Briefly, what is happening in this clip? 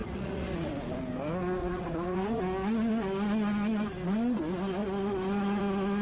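Husqvarna TC125 two-stroke motocross engine revving hard and dropping off again and again, held at high revs for stretches.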